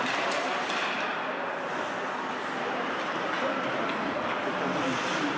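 Ice hockey rink game sound: a steady wash of skates on ice and spectator chatter, with a few short sharp clacks of sticks and puck.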